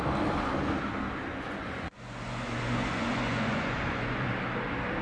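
Steady outdoor street ambience: an even rushing background noise with a faint low hum. It cuts off abruptly about one and a half seconds in and resumes at much the same level.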